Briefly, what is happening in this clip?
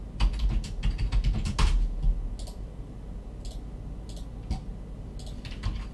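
A computer keyboard being typed on, faint clicking keystrokes in irregular runs with short pauses between them.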